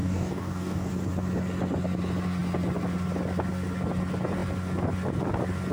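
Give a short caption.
Small boat's outboard motor running at a steady cruising speed, one constant drone throughout, with water rushing past the hull and wind buffeting the microphone.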